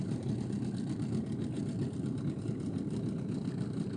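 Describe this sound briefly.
A boat's motor running steadily.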